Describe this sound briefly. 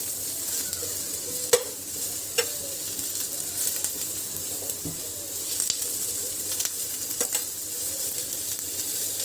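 Sliced onions sizzling in a little oil in a frying pan, a steady hiss.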